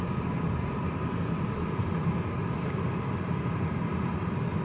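Steady road and engine noise heard inside a car's cabin while driving, a low even rumble with a faint steady tone above it.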